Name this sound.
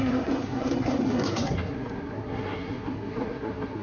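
water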